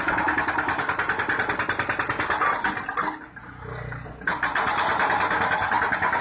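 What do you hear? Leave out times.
Hydraulic breaker on a Caterpillar 320D excavator hammering rock in rapid, even blows.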